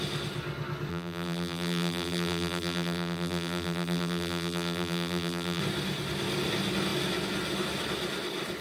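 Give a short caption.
Metal lathe running, its chuck spinning a conveyor rotator body while a carbide tool cuts the old weld out of the bore end: a steady machine hum under a higher cutting hiss.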